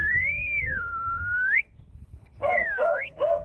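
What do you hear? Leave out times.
A person whistling to get a dog's attention: one long wavering whistle that swoops up and down.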